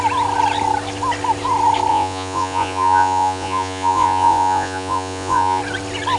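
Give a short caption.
Chorus of frogs calling, with many short repeated calls overlapping in a continuous run and higher chirps above them.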